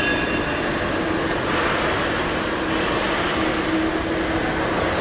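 Steady machinery noise of a metal-working factory floor: an even drone with a steady low hum running through it and no single knock or clank standing out.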